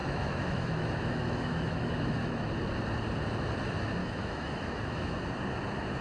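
Steady loud rush of whitewater around a surfboard riding a wave, with wind on the microphone, and a low steady hum of a jet ski engine running close by underneath.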